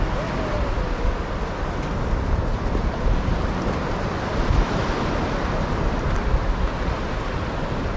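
North Sea surf breaking and washing up a flat sandy beach: a steady rushing, with a low rumble underneath.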